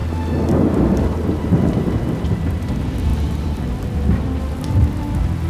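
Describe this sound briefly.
Heavy rain falling steadily.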